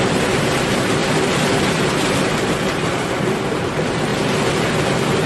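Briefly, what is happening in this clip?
Steady rain falling: an even, unbroken hiss, with no separate drops, thunder or gusts standing out.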